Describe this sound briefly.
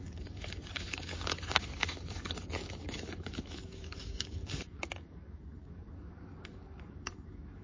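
Crinkling of a small plastic seasoning sachet being squeezed out over noodles, mixed with rustling of dry grass and leaves.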